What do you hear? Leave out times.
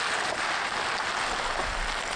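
A Jeep Wrangler driving past on a gritty, gravel-strewn road.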